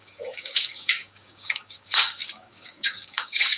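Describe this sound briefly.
Soft, scattered clicks and scrapes of a wire and a small screwdriver being worked at the screw terminals of a plastic two-way light switch.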